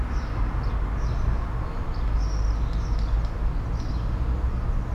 all the mornings of the ... - may 12 2013 sun